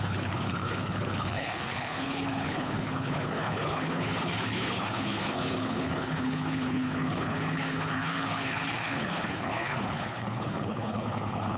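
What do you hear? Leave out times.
Engines of lifted mud trucks revving hard at high rpm while the trucks churn through a mud pit, the engine pitch rising and falling again and again, over the rush of spinning tires throwing mud and water.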